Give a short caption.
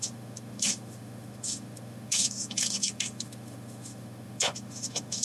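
Folded paper 3D origami units rustling and ticking as fingers pick them up and push them into a paper model.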